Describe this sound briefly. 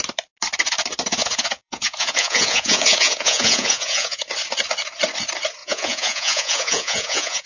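Wire whisk beating a liquid egg, sugar and oil mixture in a ceramic bowl: rapid, rhythmic scraping and clicking of the wires against the bowl, with a few short pauses.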